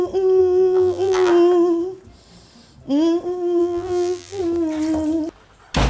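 A woman humming a tune in long held notes, two phrases with a pause of about a second between them. A short click sounds about one and a half seconds in.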